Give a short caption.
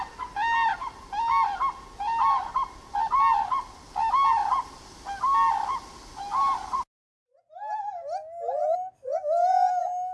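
Goats bleat briefly.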